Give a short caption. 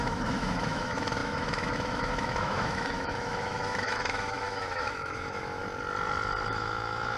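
YD100 two-stroke engine on a motorized bicycle running.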